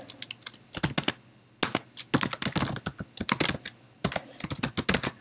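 Typing on a computer keyboard: quick runs of keystroke clicks separated by short pauses.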